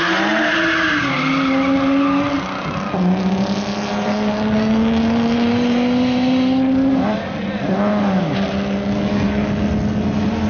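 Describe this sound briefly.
BMW drift cars driven sideways, engines revving up and down again and again as the throttle is worked through the corners, with tyres squealing as they slide.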